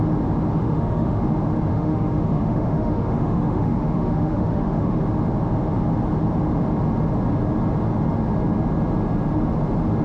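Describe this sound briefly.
Jet airliner cabin noise from a Boeing 777-300ER with GE90 engines: a steady, loud rush of engine and airflow noise with a few faint steady hums, the engines running at a constant setting in flight.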